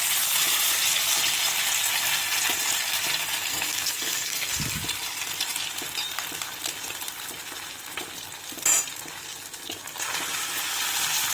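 Egg frying in hot oil in a small pan: a steady sizzle that eases off gradually. There is one sharp knock about nine seconds in, and the sizzle grows louder again after it.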